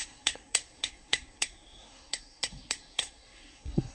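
Rapid series of sharp taps, about three a second with a short pause about halfway, as a rubber-faced mallet strikes the spine of an open Ferrum Forge Stinger titanium button-lock folding knife in a spine-whack test; the button lock holds and the blade does not close. A single louder thump near the end.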